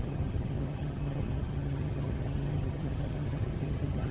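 Inside the cabin of an Isuzu Panther New Hi Grade diesel cruising at highway speed: a steady low rumble of engine, tyres and wind.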